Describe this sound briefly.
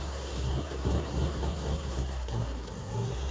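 Genie GTH-1056 telehandler's diesel engine revving up and running hard as the machine manoeuvres in the snow.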